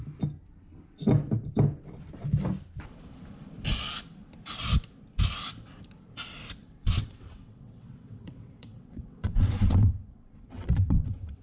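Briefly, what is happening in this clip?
Small clicks and rustles of aluminium foil tape being cut and pressed onto a muffler.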